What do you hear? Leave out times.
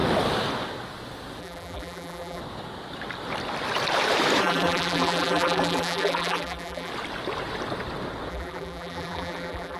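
Ocean surf: waves washing in and drawing back.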